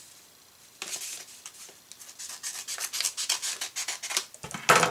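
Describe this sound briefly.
Paper mail packaging being opened by hand: scratchy rustling and scraping in bursts.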